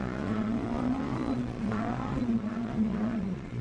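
Mitsubishi Lancer MX MIVEC four-cylinder engine revving hard in second gear, heard from inside the cabin: the revs jump up at once, waver as the tyres spin on the wet road, and drop back just before the end as the throttle is lifted.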